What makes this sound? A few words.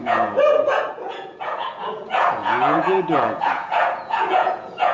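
dog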